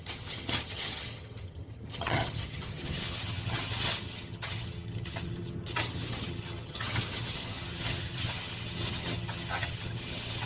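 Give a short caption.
Clear plastic wrap being crumpled and pulled off an appliance.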